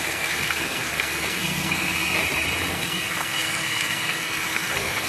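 Turbo electric hand mixer running steadily, its beaters whirring through thin, frothy steamed-cake batter.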